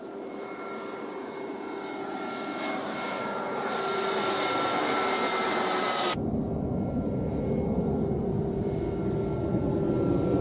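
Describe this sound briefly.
An MC-21-300 airliner's twin Pratt & Whitney PW1400G turbofans flying low overhead.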